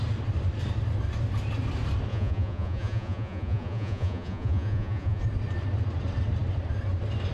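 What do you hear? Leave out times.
Freight trains passing close by: a steady low rumble of diesel locomotives and rolling cars.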